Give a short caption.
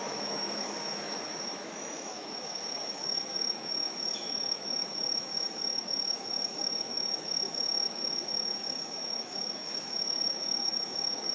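Crickets trilling continuously in a night-time autumn chorus: one high, steady, slightly pulsing trill, with a fainter lower-pitched trill beneath it.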